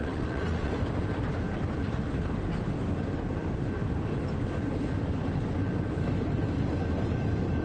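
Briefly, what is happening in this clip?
Freight cars of a Norfolk Southern train rolling past on the rails, with a steady high wheel squeal.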